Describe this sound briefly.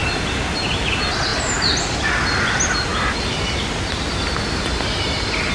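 Woodland ambience: several songbirds singing in short chirps and trills over a steady low background rumble.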